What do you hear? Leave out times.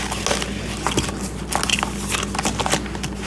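Paper banknotes and clear plastic binder envelopes being handled.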